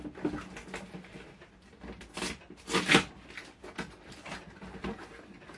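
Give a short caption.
Cardboard shipping box being opened by hand: packing tape picked at and peeled, and cardboard flaps rustled and scraped.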